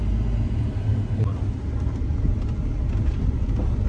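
Steady low rumble of a Jeep Wrangler's engine and tyres, heard from inside the cabin as it climbs a steep, rough gravel track in four-wheel drive.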